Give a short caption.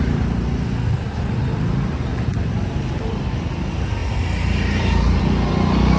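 Street traffic.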